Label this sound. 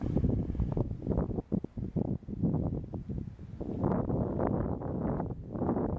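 wind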